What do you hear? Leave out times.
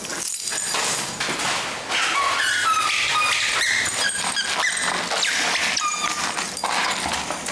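Bull terrier whining and squealing excitedly in play.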